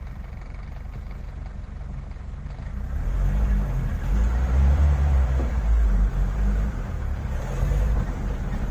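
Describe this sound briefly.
Car engine and driving noise heard from inside the cabin, moving slowly over a rough dirt road.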